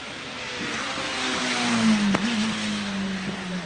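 Nissan Primera GT BTCC Super Touring car's 2.0-litre naturally aspirated SR20DE four-cylinder racing engine passing close at speed. The engine and intake note grows to a peak about two seconds in, then drops a little in pitch and holds as the car moves away. There is a single sharp crack at the loudest moment.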